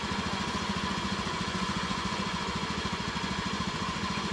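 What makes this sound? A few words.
engine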